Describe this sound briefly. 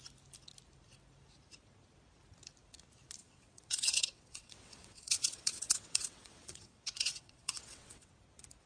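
Snap-off utility knife blade carving a bar of dry soap with a glittery coating.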